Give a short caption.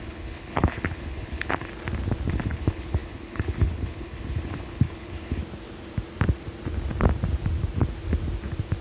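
Handling noise on a handheld recording device: irregular low thumps and rumbles with scattered sharp clicks.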